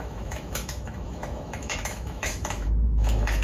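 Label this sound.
clicks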